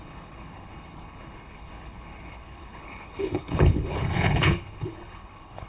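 A cluster of knocks and rattling from the luggage cover in a Hyundai Ioniq 5's boot being handled, with two sharp knocks about a second apart, a little past halfway. Faint bird chirps twice.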